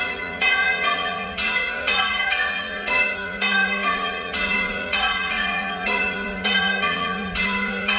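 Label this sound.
church bell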